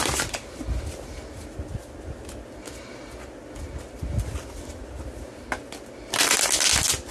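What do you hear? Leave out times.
A tarot deck being shuffled by hand: a few sharp card clicks.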